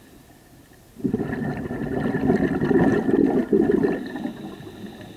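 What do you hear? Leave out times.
Scuba diver's regulator exhaust bubbles, heard underwater.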